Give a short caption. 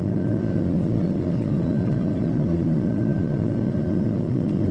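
Steady roar of jet engines and rushing air inside an airliner cabin as it climbs after takeoff, with a faint steady whine above it.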